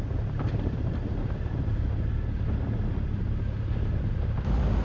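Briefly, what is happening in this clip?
Wind buffeting the microphone over a steady low rumble.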